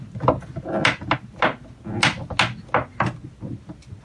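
A slotted screw being driven by hand with a flathead screwdriver into a wooden shelf support: about a dozen sharp clicks at uneven intervals as the blade turns in the screw slot.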